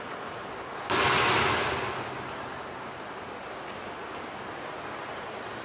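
One sudden loud bang about a second in, echoing and dying away over about a second, over a steady background hiss.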